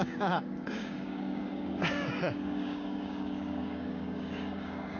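Flex-wing microlight trike's engine and propeller making a steady drone just after a very low pass overhead. A voice calls out briefly twice in the first few seconds.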